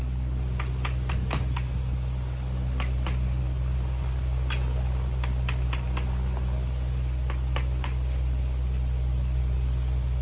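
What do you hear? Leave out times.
A steady low machine hum, with scattered light metallic taps of a farrier's hammer working on a shod hoof on a hoof stand.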